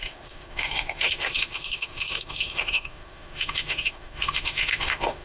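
Typing on a computer keyboard: a long run of quick keystrokes, then two shorter bursts, ending about five seconds in.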